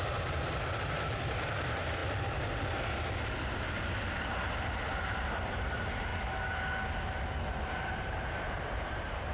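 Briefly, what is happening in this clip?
Airbus A320's IAE V2500 turbofan engines at takeoff thrust during the takeoff roll: a loud, steady jet engine noise with a deep rumble and a high whine.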